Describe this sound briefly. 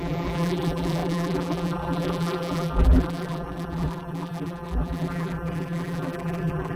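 Ocean surf breaking and washing up the beach, with wind buffeting the microphone.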